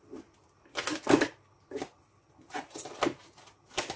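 Plastic cling film crackling and rustling in a series of short bursts as it is pulled from the roll and pressed over a salad bowl.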